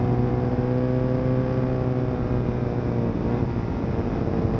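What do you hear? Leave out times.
Motorcycle engine running at road speed on a twisty mountain road, its pitch slowly rising and falling as the throttle opens and closes through the bends.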